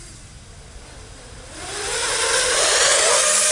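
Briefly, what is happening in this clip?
Martian II FPV racing quadcopter's motors and propellers whining, the pitch rising and falling with the throttle.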